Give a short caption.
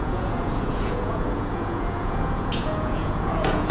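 Knife and fork tapping and scraping on a wooden cutting board while grilled steak is sliced.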